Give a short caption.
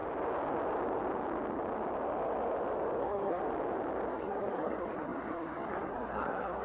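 Atlas-Agena rocket engines at liftoff.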